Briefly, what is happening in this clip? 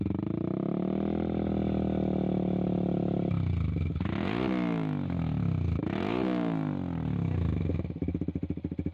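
Yamaha R15 V3's 155 cc single-cylinder engine through an aftermarket exhaust, idling with an even pulse.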